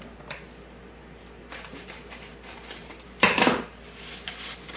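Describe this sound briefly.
A spatula scraping thick condensed soup out of a metal can, with scattered clinks and knocks of the can and spatula against a large stainless steel mixing bowl.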